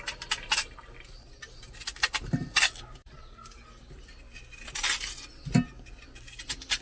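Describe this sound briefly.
Kitchen tap water running in short bursts as peeled malanga is rinsed, between the knocks and clatter of a kitchen knife cutting chunks of it into a metal cooking pot.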